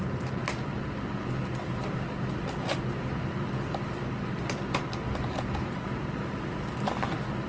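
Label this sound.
packaging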